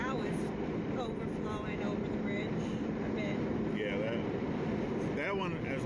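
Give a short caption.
Steady road and engine drone inside a moving Jeep's cabin, with a constant low hum, while people talk over it.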